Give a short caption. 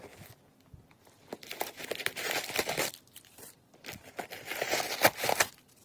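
Hands handling a new leather crossbody bag: its zips are pulled open and the compartments are rummaged, giving a run of short zipping, scraping and crinkling noises.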